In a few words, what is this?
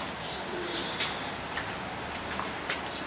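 handling noise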